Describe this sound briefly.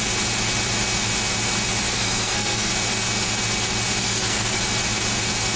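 Steady loud hiss with a low electrical hum underneath, unchanging: the noise floor of an open recording microphone or computer, with no other sound.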